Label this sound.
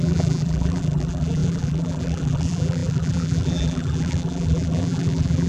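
engine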